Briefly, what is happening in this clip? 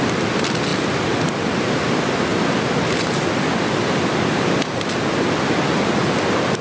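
Steady rushing of a mountain stream, running evenly throughout, with a few faint crisp snaps as napa cabbage leaves are torn apart by hand.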